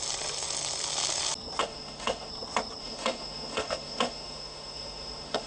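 Chicken frying in oil, an even sizzle that cuts off abruptly about one and a half seconds in. Then crickets give a steady high trill, over sharp clicks roughly twice a second.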